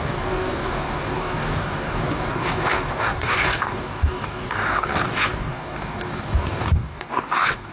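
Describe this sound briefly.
Tarot cards being handled.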